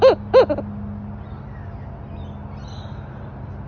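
Laughing kookaburra hooting: the last few notes of a run of short, evenly spaced hoots, each rising and falling in pitch, about three a second, ending less than a second in.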